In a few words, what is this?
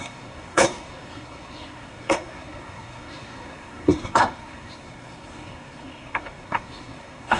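hammering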